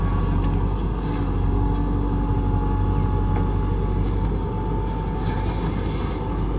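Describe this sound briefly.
JCB 3DX backhoe loader's diesel engine running steadily while its backhoe arm digs into dirt. A few sharp clanks and knocks are scattered through.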